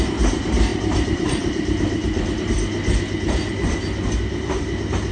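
JR 719 series electric train standing at a platform, its onboard equipment running with a steady low hum and a faint high whine.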